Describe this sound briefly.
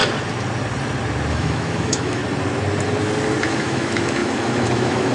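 Breaded fish frying in hot oil under a mesh splatter screen: a steady sizzle with a few sharp pops, over a low hum.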